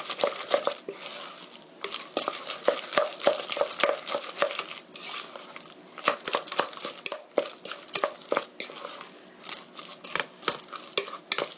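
Wooden spatula stirring a thick, sticky ground-meat, egg and vegetable batter in a stainless steel bowl: irregular knocks and scrapes of wood on steel, several a second, with wet mixing noise. The batter is being worked with flour to stiffen it.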